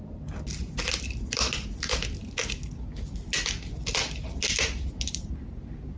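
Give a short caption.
Hand-twisted pepper grinder cracking black pepper.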